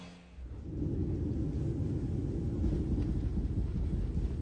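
A steady propeller-engine drone heard from the cabin fades out in the first half second. Then a loud, rough low rumble sets in from about a second in: an airliner's jet engine failing and on fire, heard from inside the cabin.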